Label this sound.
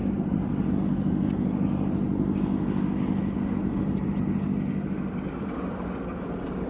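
ship engine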